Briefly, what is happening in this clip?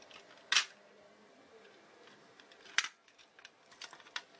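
A small metal key working the lock of a fire alarm pull station.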